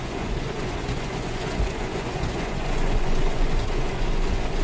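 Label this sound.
rain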